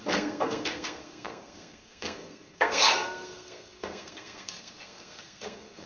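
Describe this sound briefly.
Locking pliers gripping and bending the sheet-steel edge of a Model A rear body panel to straighten it: a series of short metallic clanks and scrapes.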